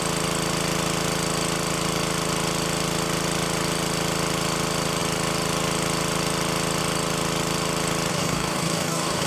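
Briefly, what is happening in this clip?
Small petrol-engine water pump running steadily at a constant speed, with water rushing from its discharge hose.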